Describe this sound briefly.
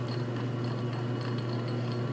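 Metal lathe running with a steady motor and belt-drive hum while a tap is power-fed into the spinning workpiece. A rapid ticking and a thin high whine ride over the hum.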